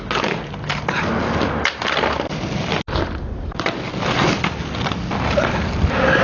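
Small plastic cruiser skateboard flipped and landed on asphalt: repeated sharp clacks of the deck and wheels hitting the street, over the rumble of its wheels rolling.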